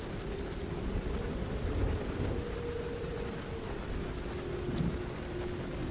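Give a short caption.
Heavy rain drumming on a car's roof and windows, heard from inside the car.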